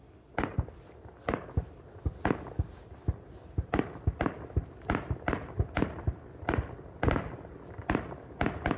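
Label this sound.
fireworks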